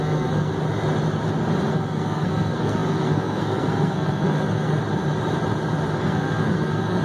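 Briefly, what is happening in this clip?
Haul truck's diesel engine idling steadily, heard from inside the cab.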